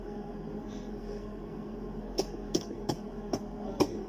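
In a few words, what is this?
knife chopping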